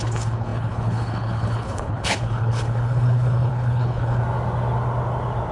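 Semi-truck diesel engine idling, a steady low hum, with a sharp click about one and a half seconds in and a few fainter ones around it.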